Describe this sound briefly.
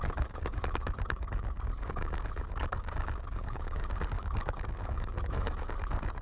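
Small outrigger fishing boat's engine running steadily under way.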